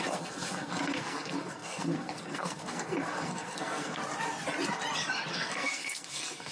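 People chewing and munching fried bread pakoras, with scattered small clicks and crackles.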